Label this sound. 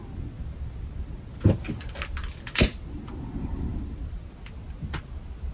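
lighter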